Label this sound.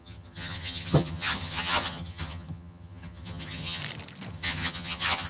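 pack wrapper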